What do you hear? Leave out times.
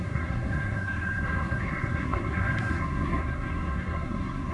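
Approaching diesel freight train rumbling in the distance.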